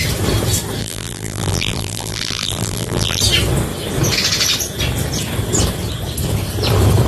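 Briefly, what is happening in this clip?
A flock of house sparrows chirping as they feed on the ground, with many short, scattered chirps.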